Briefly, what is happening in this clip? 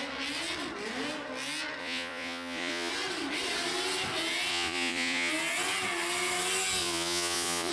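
Stunt car's engine revving up and down repeatedly while its tyres squeal through drifting spins.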